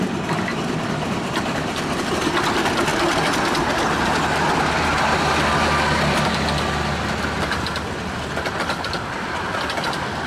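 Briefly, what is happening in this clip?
Steam locomotive whistles on the 15-inch-gauge Romney, Hythe & Dymchurch Railway.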